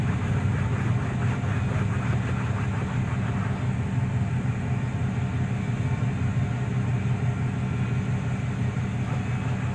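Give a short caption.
A steady low engine hum.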